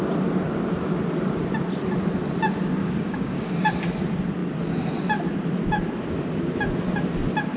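A waterbird on the lake giving a series of short, clipped calls, about one or two a second, starting about one and a half seconds in and stopping near the end, over a steady low background rush.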